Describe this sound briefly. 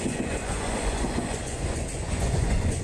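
Container freight wagons of a long EH500-hauled freight train rolling past close by: a steady rumble with the rhythmic clickety-clack of the wheels over rail joints. A steady high-pitched whine runs above it.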